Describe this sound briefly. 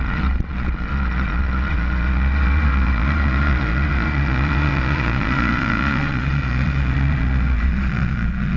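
Ducati motorcycle's V-twin engine at track speed, picked up by an onboard camera with wind rushing over the microphone.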